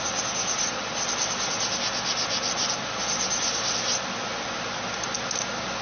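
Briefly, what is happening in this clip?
A cotton pad rubbed quickly back and forth over a photographic print, working photo oil paint into the paper.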